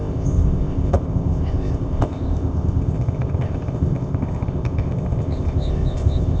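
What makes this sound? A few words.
woodpecker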